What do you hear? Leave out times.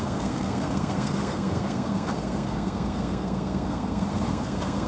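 Japan Coast Guard patrol vessel Kunigami under way at a distance: a steady low engine drone over a hiss of wind and water.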